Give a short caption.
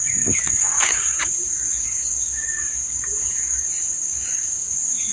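Steady, high-pitched chorus of insects chirring in tall grass, unbroken throughout, with scattered faint clicks and ticks over it.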